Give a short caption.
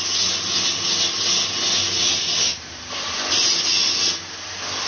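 Steel axe blade, forged from leaf spring, being sharpened by hand on a stone.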